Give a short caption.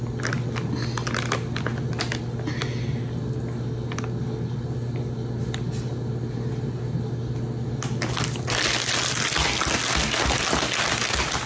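Battered chicken pieces crackling and sizzling in hot frying oil.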